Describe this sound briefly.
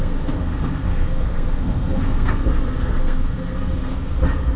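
SL95 tram running along its track: a steady low rumble of wheels on rails and drive, with a faint steady hum and scattered sharp clicks from the track.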